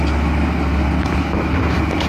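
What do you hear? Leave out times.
Low, steady drone of a truck engine on the ghat road.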